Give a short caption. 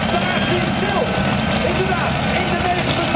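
Multi-engine modified pulling tractors at full throttle pulling the sled. The engines rev up with a rising note and hold high.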